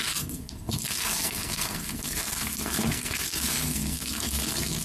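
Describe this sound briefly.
Fluffy slime with foam beads being kneaded and squeezed by hand in a glass bowl.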